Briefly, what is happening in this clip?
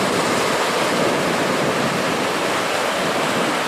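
Ocean surf washing in, with wind buffeting the microphone.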